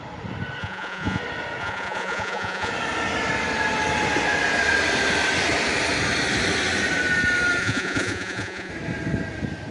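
Electric passenger multiple unit passing close by, its wheel and running noise swelling to a peak midway and then fading. Several whining tones slowly fall in pitch as it goes past.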